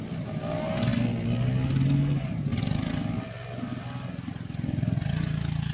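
ATV (quad bike) engines running as the quads ride a dirt track, revving up and down, then holding a steadier note near the end.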